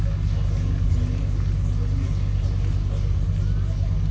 Trakai, Lithuania, listening in tube
small microphones in some ventilating tube going underground